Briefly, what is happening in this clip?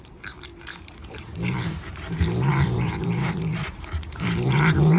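A cat growling in several low, wavering bouts while it eats from a cup of ice cream, the kind of growl a cat makes to guard its food.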